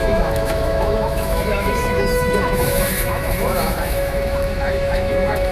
Sanxia, New Taipei City - Woman selling vegetables
New Taipei City, Taiwan